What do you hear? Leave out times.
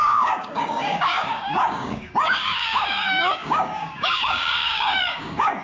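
Small dogs barking and yipping.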